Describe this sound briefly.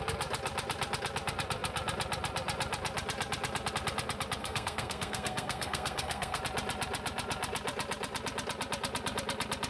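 Single-cylinder two-stroke hot-bulb semi-diesel tractor engine running at a steady, even beat.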